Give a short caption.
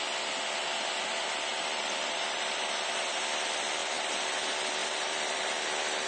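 Electric power drill boring a 12 mm hole into a brick wall.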